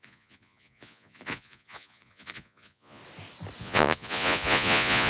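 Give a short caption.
Sharp plastic clicks and knocks of DVD discs being handled in a multi-disc plastic case, a disc lifted off the hub and slid over another.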